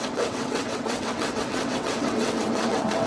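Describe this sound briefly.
Shaving brush face-lathering: a steady soft rubbing of the bristles working shaving-soap lather over the cheek and stubble.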